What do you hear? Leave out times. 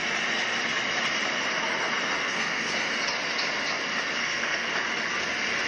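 LEGO trains running on plastic LEGO track: a steady whirring hiss from the battery motors and wheels, with a few faint ticks.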